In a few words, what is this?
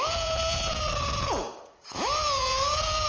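die grinder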